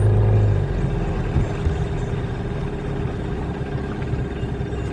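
Small boat's motor running with a steady hum, then dropping to a lower, quieter hum about a second in as the boat slows. A single sharp knock comes near the end.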